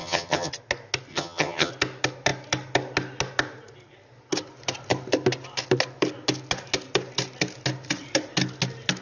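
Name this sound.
frost scraping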